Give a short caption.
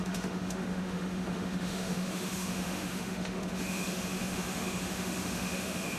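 A 250-horsepower outboard motor running steadily with a constant low drone while the boat trolls.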